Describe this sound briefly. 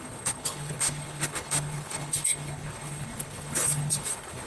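Close-up eating sounds of someone chewing and eating with his hands.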